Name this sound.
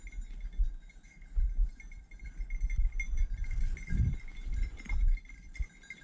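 dog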